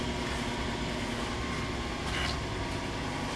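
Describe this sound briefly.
Steady drone of building air-conditioning machinery running.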